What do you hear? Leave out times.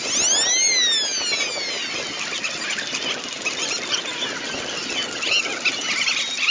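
Parade street sound played back at fast-forward speed: crowd noise and passing vehicles pitched up into a squeaky, chirping chatter.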